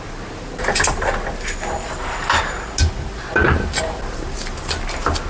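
About half a dozen scattered light metallic clinks and knocks as a bare aluminium motorcycle engine crankcase half is handled and clamped into a bench vise. The loudest knock comes about two and a half seconds in.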